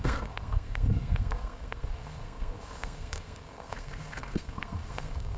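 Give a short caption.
Footsteps and camera handling knocks as someone walks along a dirt riverbank path. A few sharp, irregular clicks stand out, along with occasional low rumbles.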